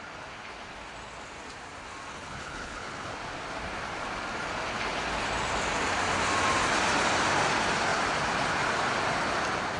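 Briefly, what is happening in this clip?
A road vehicle passing close.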